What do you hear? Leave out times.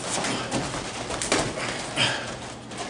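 Light-contact martial arts sparring: irregular sharp slaps and thuds of hands striking and blocking and shoes moving on the mats, coming in scattered flurries, with low voices in the room.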